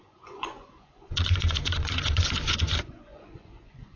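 Two quick clicks about half a second in, then a run of rapid computer-keyboard typing that starts suddenly at about a second and a half and stops sharply at about three seconds.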